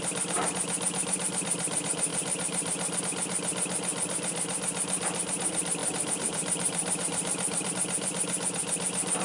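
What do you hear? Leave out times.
Small single-acting model steam engine running steadily with a fast, even beat, driving a model oil pump jack through a round belt and flywheels.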